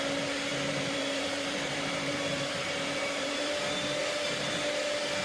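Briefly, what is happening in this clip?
Electric hand mixer running steadily, its beaters whisking sponge-cake batter in a glass bowl: an even motor hum and whine, the final mix of the batter.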